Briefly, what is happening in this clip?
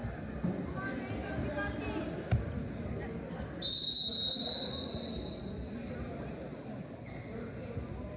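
Gym ambience during a wrestling match: background voices, with knocks and thuds from bodies and feet on the mat.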